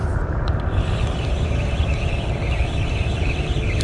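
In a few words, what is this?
engine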